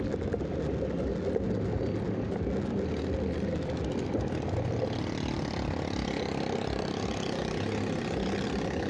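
Wind buffeting the microphone during a bicycle ride, a steady low rush with road noise.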